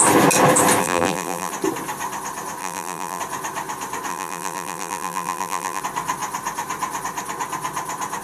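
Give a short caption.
Candy C1040 front-loading washing machine in the fill stage of a cotton pre-wash.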